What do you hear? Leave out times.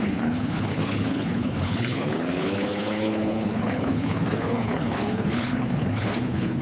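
Several demolition derby cars' engines running and revving at once, their pitches rising and falling as the drivers accelerate and back off.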